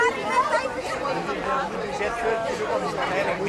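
Speech: several people talking close together in a small crowd, voices overlapping into chatter.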